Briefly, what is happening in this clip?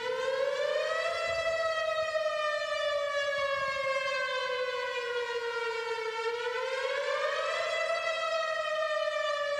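Tornado warning siren wailing in a repeating cycle.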